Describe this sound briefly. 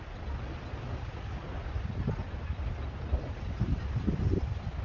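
Wind buffeting the microphone outdoors: a steady low rumble.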